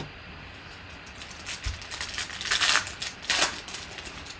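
Foil wrapper of a 2018 Panini Select football card pack being torn open by hand, crinkling in a few bursts, loudest about three seconds in.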